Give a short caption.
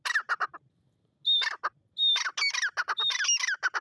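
Grey francolin (teetar) calling.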